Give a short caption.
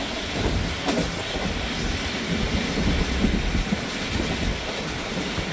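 Moving train heard from aboard: a steady rumble of wheels on the rails, with occasional sharp clacks over the rail joints.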